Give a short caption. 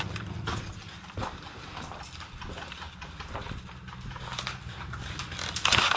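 Scattered sharp clicks and knocks over a low steady rumble.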